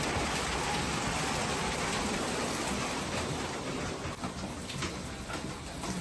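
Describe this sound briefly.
Heavy rain and hail pouring down into a small walled courtyard, a dense steady hiss.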